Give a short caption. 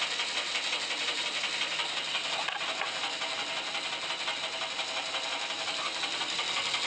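A machine running steadily.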